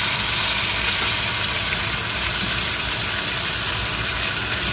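Masala-coated fish pieces shallow-frying in hot oil in a pan, with a steady sizzle; the fish is nearly done.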